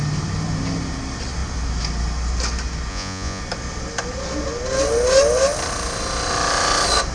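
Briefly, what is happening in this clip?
A heavy vehicle engine running low and steady.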